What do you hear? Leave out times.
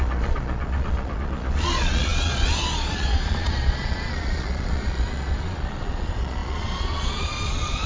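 FPV quadcopter's brushless motors whining in the air, the pitch rising and falling again and again as the throttle changes, over a steady low rumble.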